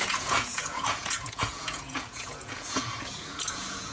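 Mouth chewing kettle-cooked potato chips: irregular crunches, thicker in the first second or so and thinning out toward the end.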